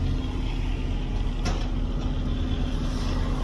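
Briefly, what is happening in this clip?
Tata Prima 2830.K concrete mixer truck's diesel engine running under way, heard from inside the cab with road noise.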